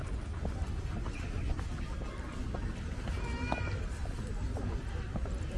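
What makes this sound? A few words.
footsteps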